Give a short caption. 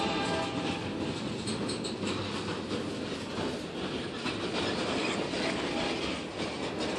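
Loaded freight cars rolling past close by with steady wheel rumble and clatter over rail joints. Over it, the locomotive's multi-note K5LA air horn sounds several blasts.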